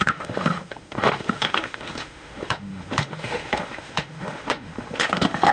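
Hatchet striking an upright piece of firewood to split kindling: sharp wooden knocks, one at the start and then about every half second through the second half.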